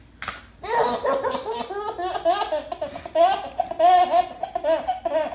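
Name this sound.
baby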